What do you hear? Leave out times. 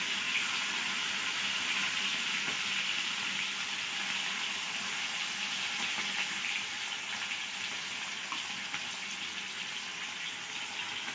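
Masala-coated slices of elephant foot yam sizzling steadily as they shallow-fry in hot oil in a pan.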